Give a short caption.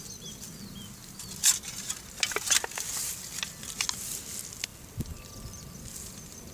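Scattered sharp clicks and light crinkles of hands handling a small glass-jar oil burner and a thin beer-can aluminium wind shield.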